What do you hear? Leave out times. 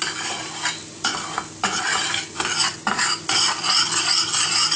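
Metal spoon stirring and scraping against a stainless steel pot in quick, continuous strokes, with light sizzling from corn flour frying in melted butter: the flour being toasted in butter as the first stage of muhlama.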